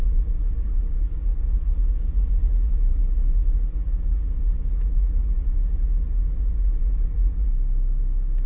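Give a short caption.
Strong storm wind blowing across the microphone, a steady low rumble that wavers slightly without letting up.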